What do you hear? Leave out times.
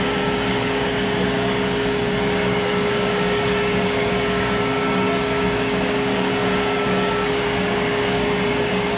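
CNC router spindle cutting an aluminum composite (e-panel) sheet while a dust collector sucks chips through the dust shoe: a steady whine over a constant rush of air.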